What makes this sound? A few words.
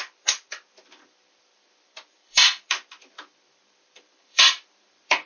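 magnetic balls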